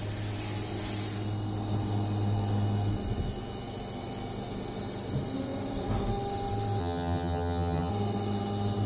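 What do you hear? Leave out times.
CNC vertical milling machine cutting grooves in a white plastic sheet.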